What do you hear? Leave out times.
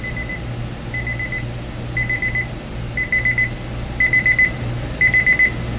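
Homedics SoundSpa projection alarm clock radio's beep alarm going off.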